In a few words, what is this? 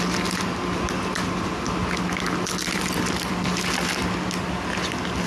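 plastic packaging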